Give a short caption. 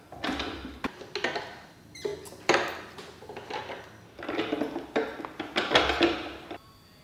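Hand-cranked jewellery rolling mill being turned.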